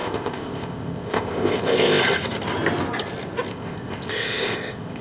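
Hands handling hoses, wiring and plastic parts in a car's engine bay: soft rubbing and rustling with a few light clicks, the sharpest about a second in.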